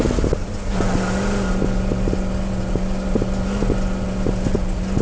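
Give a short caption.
Prerunner truck engine running hard at speed across sand, loud and heavy with wind noise on the microphone.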